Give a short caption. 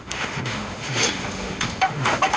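A hand wrench works a tie rod nut, giving scattered metal clicks and scrapes.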